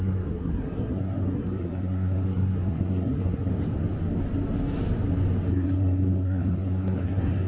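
Steady low hum of a supermarket's refrigerated display cases, running evenly with no breaks.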